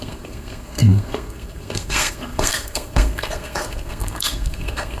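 Close-up mouth sounds of chewing buttermilk chicken and rice, with scattered wet clicks and smacks and a short hum about a second in.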